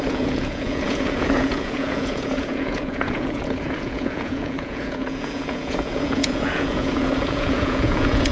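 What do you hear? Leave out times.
Mountain bike rolling along a dirt trail: steady tyre rumble and wind on a chest-mounted camera, with a constant buzzing hum typical of the rear freehub while coasting. A few light clicks and rattles from the bike.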